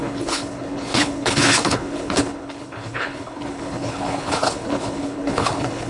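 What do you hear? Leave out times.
Cardboard box being opened by hand.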